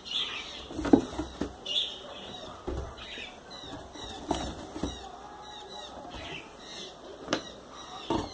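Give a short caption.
Cat scrabbling and pawing inside a cardboard box: irregular bursts of scratching and rustling on the cardboard with a few knocks.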